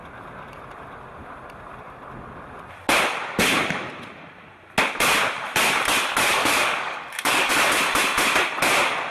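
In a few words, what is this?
rifle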